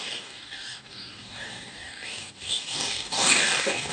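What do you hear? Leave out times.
An RC car's electric motor whining as it is driven over grass, the pitch rising and falling with the throttle.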